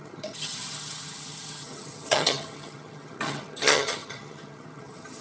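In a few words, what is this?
ladle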